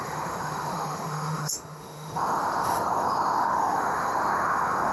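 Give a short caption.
Steady chirring of crickets.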